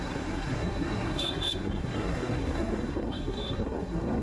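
Wind and road noise from riding through motorcycle and car traffic, with two quick high-pitched horn beeps about one and a half seconds in and a longer beep just after three seconds.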